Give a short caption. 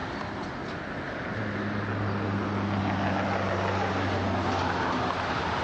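Downtown street traffic: cars passing one after another, each swelling and fading, over a continuous low engine hum.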